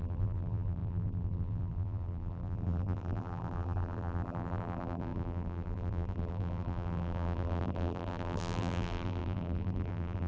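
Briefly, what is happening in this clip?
Steady road noise from a car driving on city streets: a low rumble of tyres and engine.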